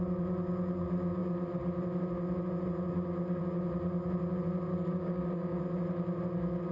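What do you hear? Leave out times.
Steady hum of a small remote-controlled aircraft's electric motors and propellers, picked up by the camera it carries, holding an even pitch.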